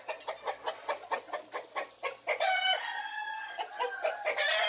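Gamecocks (Vietnamese gà nòi roosters) in wire-fronted pens, clucking in quick short calls throughout. About halfway through, one rooster gives a single long crow that ends just before the close.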